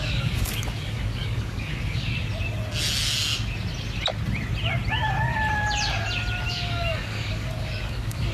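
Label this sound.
rooster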